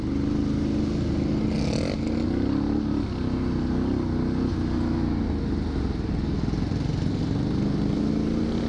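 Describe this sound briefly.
Can-Am Renegade 1000 XXC ATV's V-twin engine running under throttle on a trail ride, its pitch rising and falling several times as the revs change.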